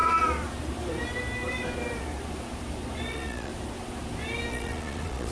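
Domestic cat meowing, about four separate drawn-out calls that each rise and then fall in pitch.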